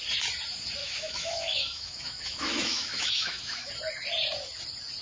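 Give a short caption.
Jungle birds chirping in short scattered calls over a steady high insect hum, with sharp snaps and rustles of leaves and twigs as an Asian elephant handles foliage at close range.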